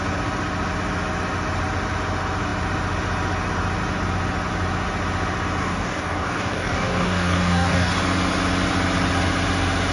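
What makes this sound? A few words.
excavator engine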